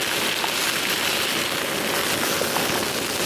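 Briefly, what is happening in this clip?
Crusted trout sizzling in a frying pan with a steady hiss.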